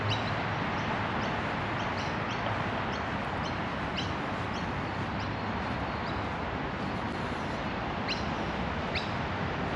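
Scattered short, high bird chirps, a dozen or so in all, over a steady outdoor background hiss.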